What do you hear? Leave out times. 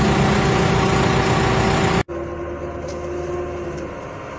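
Heavy truck engine running steadily and loud, with a steady tone over its low rumble.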